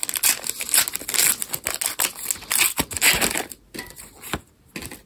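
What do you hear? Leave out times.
A Match Attax Extra trading-card pack being torn open by hand.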